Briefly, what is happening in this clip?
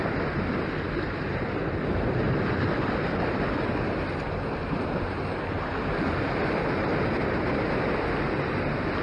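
Sea waves and strong wind buffeting the microphone.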